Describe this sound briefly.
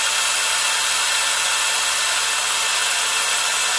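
Cordless drill running steadily as its bit bores a hole into a cast-iron Gen 3 LS engine block through a drill guide plate.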